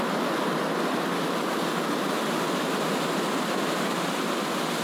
Recording of a spa park atmosphere on a windy day with clearly hearable tree branches squeaking.
Quality isn't best due to the weather conditions...
Recorded with an Olympus LS-P4.
województwo dolnośląskie, Polska, February 2022